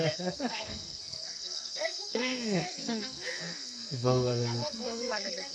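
A steady, high-pitched chorus of crickets chirring continuously, with people's voices coming and going over it.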